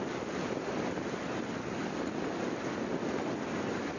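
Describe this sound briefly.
River floodwater rushing and churning over a road, a loud steady roar of water.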